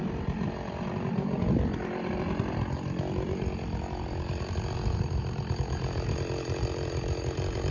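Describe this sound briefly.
Stihl 066 two-stroke chainsaw cutting into a large willow trunk.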